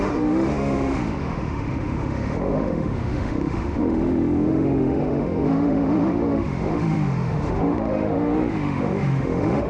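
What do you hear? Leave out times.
Dirt bike engine revving hard.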